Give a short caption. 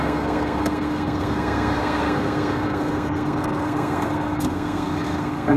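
Steady mechanical hum with one constant low tone, and a few faint clicks as a small screwdriver tightens a terminal screw.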